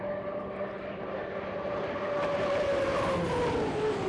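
Turbine engine of an Unlimited hydroplane running hard, a steady high whine over a rushing roar. In the second half the whine slides down in pitch as the sound grows to its loudest.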